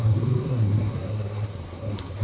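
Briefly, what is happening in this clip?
Car engine running, heard from inside the cabin as a steady low hum.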